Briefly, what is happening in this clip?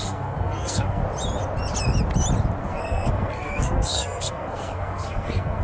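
A rabbit caught by a lurcher squealing in distress.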